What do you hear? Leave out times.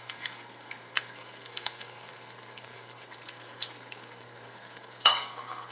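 Mutton pieces frying in cooking oil in a nonstick pan with a steady sizzle as yogurt is poured over them.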